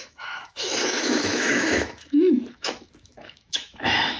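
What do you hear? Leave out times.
A person slurping bún bò Huế rice noodles from a bowl of soup, in wet sucking rushes.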